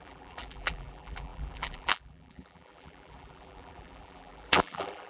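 Single-shot break-action .410 shotgun: light clicks of the action being handled, a sharp snap about two seconds in, then one loud shot near the end with a short ringing tail.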